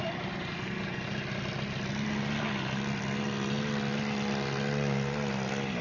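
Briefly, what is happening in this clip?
Quad bike engines running.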